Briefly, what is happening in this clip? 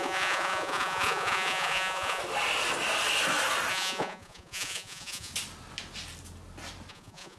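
Siegley StS #7 bench plane taking one long shaving along a straight-grained pine board.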